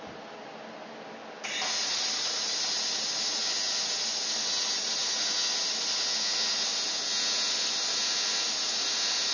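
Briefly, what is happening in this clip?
AC TIG welding arc from a Rossi TC205 welder on aluminium.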